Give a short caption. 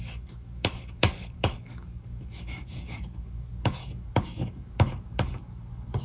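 Chalk writing on a small chalkboard: a string of sharp taps as the chalk meets the board, with short scratchy strokes between them.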